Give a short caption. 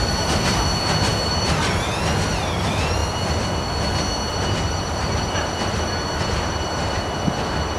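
Freight train hopper cars rolling past and away, wheels clicking over the rail joints with a rumble that fades steadily as the train recedes.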